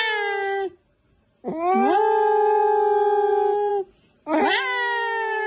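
Tabby cat yowling: three long, drawn-out meows, each scooping up in pitch at the start and then held steady.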